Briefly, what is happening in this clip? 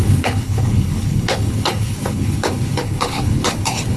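Metal ladle scraping and clinking against an aluminium wok as chicken gizzards are stirred.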